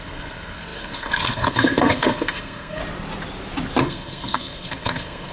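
A metal D8 moped engine handled on a wooden workbench: a spell of scraping and clattering about a second in, then one sharp knock, and a few light clicks.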